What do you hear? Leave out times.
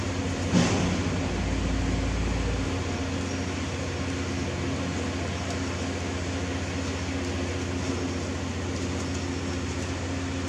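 A steady low machine hum.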